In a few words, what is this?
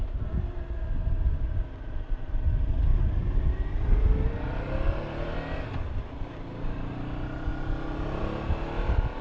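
motorcycle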